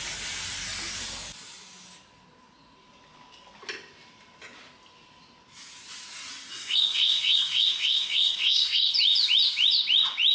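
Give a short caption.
Spray hissing in several long bursts with short pauses between them, as when parts are spray-painted.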